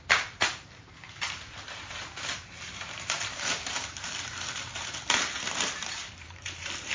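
Plastic bag crinkling and rustling in a series of crackly rustles, after a couple of sharp clicks at the start.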